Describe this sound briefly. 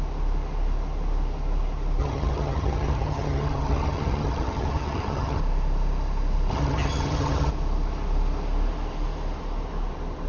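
Cummins ISLe 8.9 six-cylinder diesel and ZF 6HP604C automatic gearbox of a double-decker bus under way, heard from the upper deck.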